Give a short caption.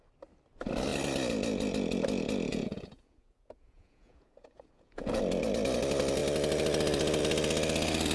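Two-stroke Stihl chainsaw.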